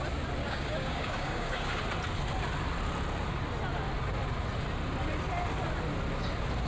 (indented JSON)
{
  "title": "Zhongyang N. Rd., Sanchong Dist., New Taipei City - Walking through the traditional market",
  "date": "2017-04-23 10:16:00",
  "description": "Walking through the traditional market, Traffic sound, Many motorcycles",
  "latitude": "25.07",
  "longitude": "121.50",
  "altitude": "14",
  "timezone": "Asia/Taipei"
}